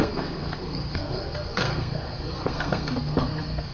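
Crickets chirping steadily in the background, with low murmured voices and a few light knocks from handling dough tools.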